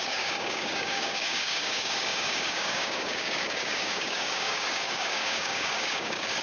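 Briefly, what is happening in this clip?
Steady traffic and road noise heard from aboard an engine-driven cycle rickshaw: motor and tyre noise from the rickshaw and passing vehicles, with wind on the microphone.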